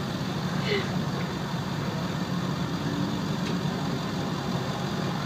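Steady low hum of a car engine idling, heard from inside the car's cabin.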